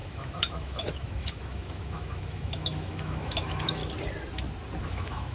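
Scattered light clicks of spoons and chopsticks against ceramic soup bowls as people eat noodle soup, over a low steady hum.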